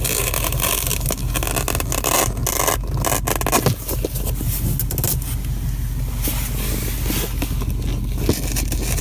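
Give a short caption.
Car driving on a snow-covered road, heard from inside the cabin: a steady low rumble of engine and tyres, with many short scrapes and knocks over it.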